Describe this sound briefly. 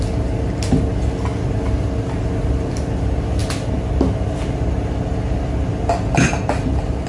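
A few sharp clicks and knocks of a plastic platter and spice jars being handled.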